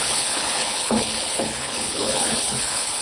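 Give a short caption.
Beef and tomato-onion masala sizzling in a nonstick wok as a wooden spoon stirs it, the spoon knocking against the pan now and then; the sizzle slowly dies down.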